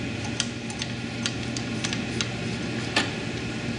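Scattered light clicks and taps of hands working the feed roller and pushing the band into a banding machine's feed track, over a steady low hum.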